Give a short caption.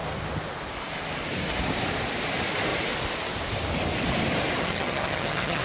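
Small sea waves breaking and washing up on a sandy beach, a steady rush that swells and eases, with wind buffeting the microphone.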